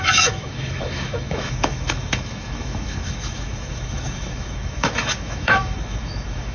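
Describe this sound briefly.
Scattered clinks and knocks of kitchen utensils against dishes or pots, a handful of separate strikes.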